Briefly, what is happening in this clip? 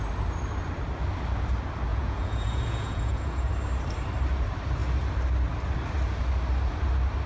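Steady city road traffic noise: a continuous low rumble of passing vehicles and engines, with a few faint high squeals along the way.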